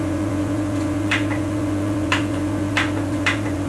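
Buttons on a YC Onion Pudding V2 pocket RGB LED light clicking five times at uneven intervals as its colour modes are switched, over a steady low hum.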